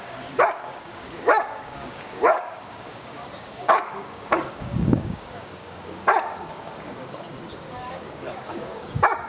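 German Shepherd dog barking at a helper in the blind, the hold-and-bark exercise of IPO protection work. It gives about eight sharp barks, roughly one a second, with a longer pause near the end.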